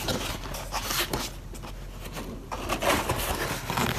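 Cardboard shipping box being handled and opened, its flaps scraping, rubbing and tapping, with denser rustling from about two and a half seconds in.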